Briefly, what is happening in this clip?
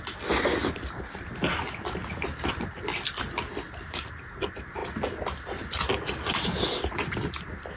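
Close-up chewing and biting of pork curry and rice eaten by hand: an irregular run of short, wet mouth clicks with no talking.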